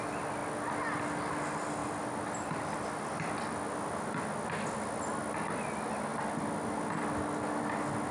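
A basketball bouncing on a distant asphalt court: about a dozen short, sharp knocks at uneven intervals, faint under a steady background hum.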